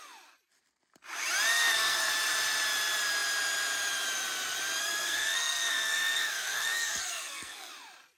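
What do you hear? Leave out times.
Stihl MSA 300 battery chainsaw's electric motor whining as the chain cuts through dry wood, run at its top power setting.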